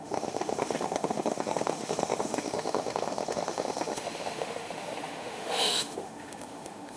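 Glass bong bubbling as smoke is drawn through its water, a rapid gurgle lasting about four seconds, followed about five and a half seconds in by a brief rush of air.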